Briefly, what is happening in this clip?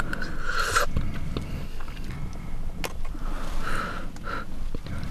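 Close-up eating sounds: soup slurped from a spoon in short noisy sips.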